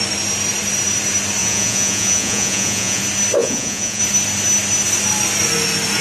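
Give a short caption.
Motor-driven rotating drum of a stainless-steel insect drying machine running.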